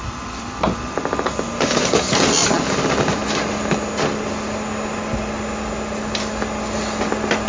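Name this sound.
computer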